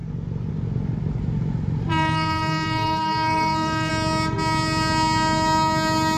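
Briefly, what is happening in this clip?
YDM4 metre-gauge diesel locomotive sounding its horn as it approaches.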